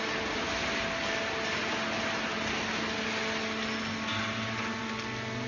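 Hydraulic horizontal waste-paper baler and its feed conveyor running: steady machinery noise with several constant hums, and a deeper hum joining about four seconds in.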